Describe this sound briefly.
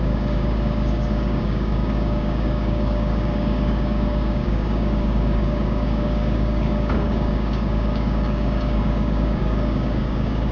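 Heavy diesel truck engine running steadily at constant speed.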